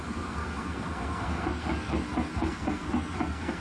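Bosch Serie 8 front-loading washing machine in its rinse, the drum turning through water with a steady hum and hiss. From about one and a half seconds in comes a rhythmic pulsing, about four beats a second.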